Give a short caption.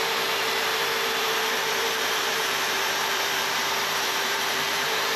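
CNC router spindle cutting into a board, with dust extraction running through the hose at the bit: a steady whirring hum.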